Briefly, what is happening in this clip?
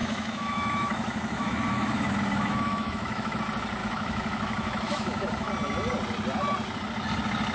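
Diesel semi truck pulling a Hammar side-loader trailer.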